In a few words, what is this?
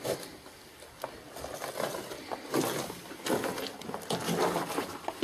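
footsteps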